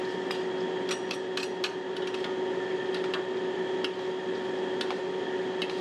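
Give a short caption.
Metal wok ladle and spatula scraping and clanking against a steel wok as diced pork fat is stirred, in irregular sharp knocks.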